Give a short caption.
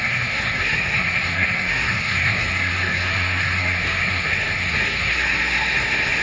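Steady rush of water and wind along the side of a moving ship, with a low steady hum underneath throughout.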